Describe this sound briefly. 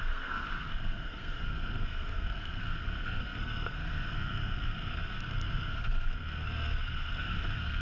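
Mountain bike riding down a forest trail.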